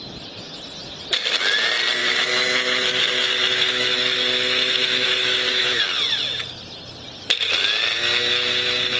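An MTD riding mower's electric starter motor free-spinning on jumper leads, run twice. Each run starts with a click and a quick rise to a steady whine. The first winds down about 5.5 to 6.5 s in, and the second starts near the end. It runs smooth, neither squealing nor dragging, and a shop mechanic judged it good.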